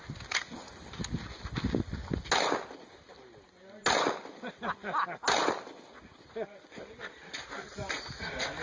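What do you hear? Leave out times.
Seven shots from a semi-automatic pistol.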